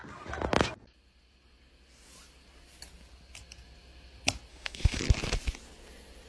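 A few sharp plastic clicks and knocks with faint handling rustle in a quiet room, as a plug is pushed into the socket of a plastic power strip.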